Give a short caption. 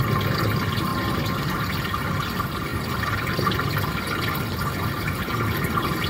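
Small shallow brook babbling and trickling steadily over a pebbly bed.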